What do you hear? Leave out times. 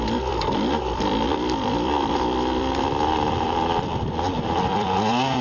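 2015 Husqvarna TE125 two-stroke dirt bike engine revving up and down constantly as the throttle is worked through off-road riding.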